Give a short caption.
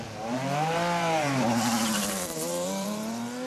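Group CN sports-prototype race car engines at full throttle, revving high and changing up through the gears, the pitch rising and falling as the cars sweep past.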